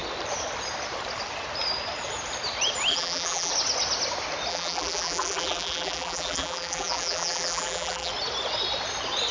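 Small woodland songbirds calling and singing: many short high chirps and quick trilled runs, busiest in the middle, over a steady background hiss.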